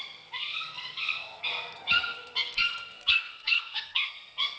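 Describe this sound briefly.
Maltese dog yelping excitedly in play as it chases another dog.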